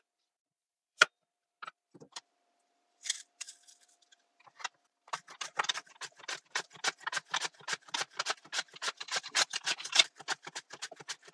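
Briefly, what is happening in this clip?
Potato halves sliced on a plastic mandoline slicer: a fast, continuous run of slicing strokes, in two long bursts with a short pause between, after a few separate knocks of the potato and board being handled.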